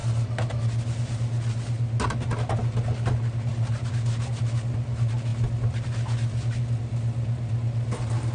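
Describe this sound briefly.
Dishes and cooking utensils knocking and clinking while being washed at a kitchen sink: about a dozen sharp, separate knocks at irregular intervals over a steady low hum.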